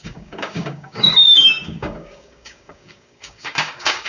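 Light clattering with a short, loud squeak that falls in pitch about a second in, then a brief rustle near the end.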